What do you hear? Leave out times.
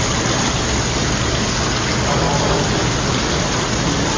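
Steady rushing of running water, even and unbroken, over a low hum.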